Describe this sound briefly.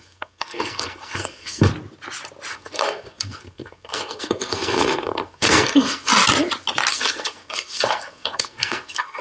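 Cardboard box being opened and handled: irregular rustling, scraping and crackling of the flaps and packaging.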